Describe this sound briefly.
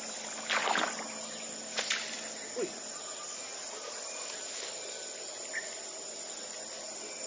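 Insects buzzing in one steady, high-pitched note.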